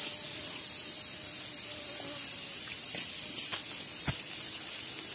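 Steady high-pitched chorus of tropical forest insects, an unbroken shrill drone, with a few faint clicks as a durian husk is pulled apart by hand.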